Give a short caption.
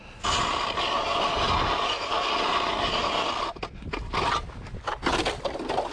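Mora hand ice auger drilling a test hole through thin, clear first ice: the blades scrape and grind steadily.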